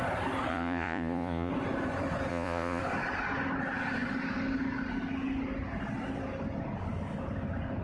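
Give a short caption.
The diesel engine of a Caterpillar XQ300 300 kW portable generator set running steadily.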